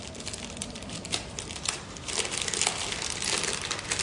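Small clear plastic accessory bag crinkling and rustling as it is handled in the hands, getting busier after about two seconds.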